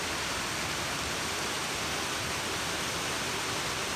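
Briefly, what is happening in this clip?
Water of a rocky brook rushing over boulders below a waterfall.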